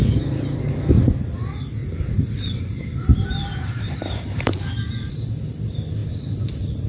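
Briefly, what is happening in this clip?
Outdoor ambience: a steady low rumble with a few sharp knocks.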